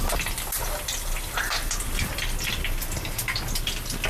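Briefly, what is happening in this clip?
Mustard seeds, dry red chillies and freshly added curry leaves crackling in hot mustard oil in a wok as a tempering: irregular pops and spits over a faint sizzle.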